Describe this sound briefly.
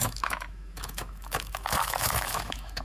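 A metal fork poking and scraping through crispy, crumb-coated fried food in a bowl: irregular crackles of the crunchy breading and clicks of the tines.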